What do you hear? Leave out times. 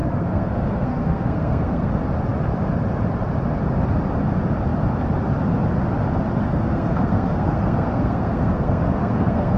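Steady rush of the Bow River's rapids above Bow Falls, growing gradually louder.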